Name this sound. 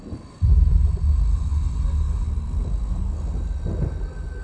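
rumble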